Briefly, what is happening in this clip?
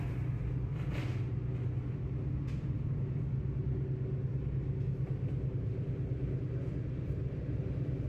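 Steady low droning hum and rumble inside a moving aerial tramway cabin.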